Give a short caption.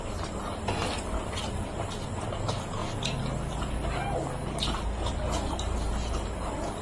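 Two people eating rice and chicken with their hands: soft chewing and mouth smacks with scattered small clicks, over a low rumble.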